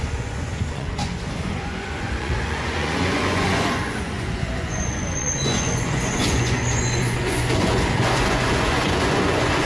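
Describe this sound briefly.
Diesel engine of a Peterbilt 520 automated side-loader garbage truck running while its arm lifts and tips wheeled trash carts, with the engine and hydraulics rising and falling in pitch. Repeated loud clunks and bangs come from the carts being shaken out and set back down.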